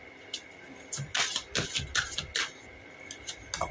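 Oracle/tarot cards being handled in the hand: soft, sharp clicks and snaps of card against card, a run of several in quick succession from about one and a half seconds in, and a couple more near the end.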